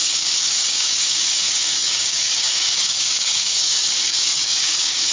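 Raw beef mince sizzling steadily in a hot, oiled frying pan, just added to the pre-heated oil, swelling slightly about two and a half seconds in.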